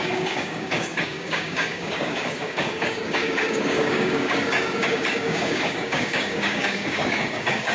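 ICF Medha electric multiple unit local train running past at close range, its wheels clicking and knocking over the rail joints as the coaches roll by.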